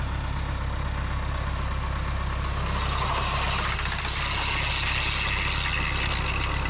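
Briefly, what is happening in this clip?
Tractor engine running steadily at low revs, a deep even throb.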